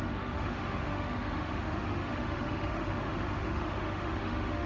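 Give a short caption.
Shaft-sinking hoist machinery running with a steady drone and several constant hum tones as it lowers its hook on the wire rope down the shaft.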